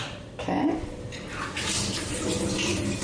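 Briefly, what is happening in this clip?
Metal kitchenware clinking and scraping.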